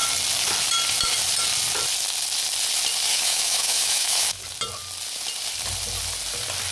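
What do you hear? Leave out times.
Diced onion, sweet potato and carrot sizzling and crackling in hot oil in a pot as they are sautéed and stirred.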